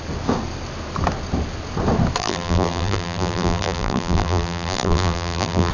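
A few sharp clicks and knocks over a low rumble, with a cluster about two and a half seconds in and the loudest knock about four seconds in.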